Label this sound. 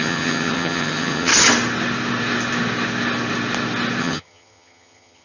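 toaster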